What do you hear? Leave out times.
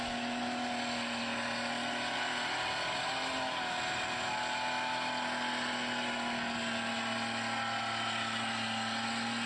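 Holden VS Commodore's 3.8-litre V6 doing a burnout.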